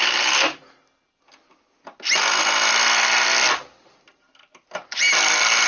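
DeWalt DCF840 brushless 20V impact driver driving 3½-inch deck screws into a pressure-treated 4x4. It runs in three loud bursts of about a second and a half each, one screw after another: the first ends just under a second in, the second comes a little past two seconds in, and the third comes about five seconds in.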